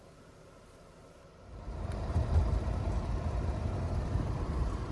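Inside the cabin of a Mercedes W124 saloon: a faint steady hum with the car at rest, then, about two seconds in, loud low engine and road rumble begins abruptly as the car is driven at around 70 km/h.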